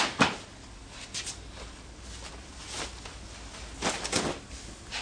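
A few short knocks and thumps: a loud one at the very start, a second about half a second later, then a cluster of lighter knocks about four seconds in.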